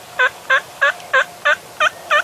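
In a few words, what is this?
turkey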